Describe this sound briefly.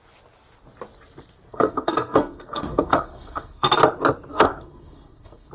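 Metal tools clinking and clattering as a wrench tightens the nut on a washing machine's drive shaft.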